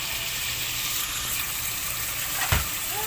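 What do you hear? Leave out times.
Garlic, ginger, onion and tomato sizzling in hot oil as they are sautéed in an aluminium pot.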